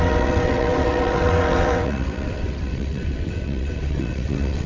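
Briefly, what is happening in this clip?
Freight locomotive air horn sounding the grade-crossing signal: long, long, short, long. Under it, the steady rumble and clickety-clack of loaded coal hopper cars rolling past.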